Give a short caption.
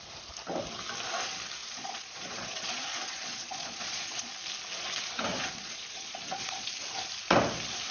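Sliced potatoes sizzling gently in oil in a nonstick pan on a low flame, while a spatula stirs and turns them, knocking against the pan several times.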